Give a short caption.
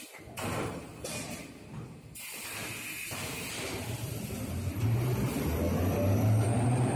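A two-ply embossing and perforating toilet-paper rewinding machine running, with a steady rushing noise of rollers and paper web as it winds a log.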